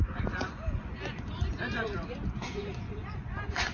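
Softball bat hitting a soft-tossed ball, a single sharp crack with a brief ring near the end. A lighter knock comes about half a second in, with faint voices in between.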